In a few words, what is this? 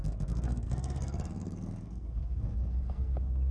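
car engine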